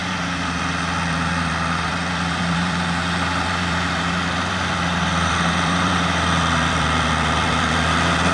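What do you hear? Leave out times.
Diesel farm tractor engine running steadily while the tractor tills a field.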